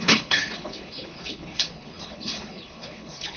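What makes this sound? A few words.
tableware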